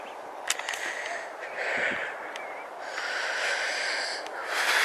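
A person breathing audibly close to the microphone while walking, several drawn-out breaths about a second long each, over a faint steady hiss.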